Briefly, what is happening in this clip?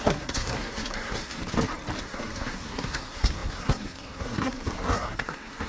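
Mountain bike ridden through a rock garden: tyres and frame knocking and rattling on the rocks, many sharp knocks over a constant low rumble.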